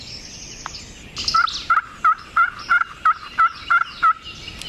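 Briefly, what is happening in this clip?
Wild turkeys calling among a chorus of songbirds chirping and whistling.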